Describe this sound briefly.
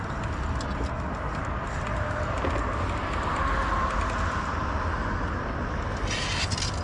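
Steady traffic rumble from the road bridge, mixed with wind on the microphone, while a spinning reel is cranked to bring in a fish.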